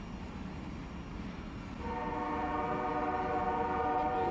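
Locomotive air horn sounding one long blast about halfway in: a chord of several steady notes held for nearly three seconds, over a low rumble.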